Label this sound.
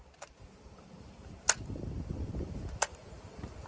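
rifle handling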